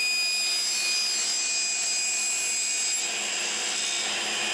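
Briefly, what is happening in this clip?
Table saw running and cutting through plywood sheet, a steady high blade-and-motor whine under the cutting noise.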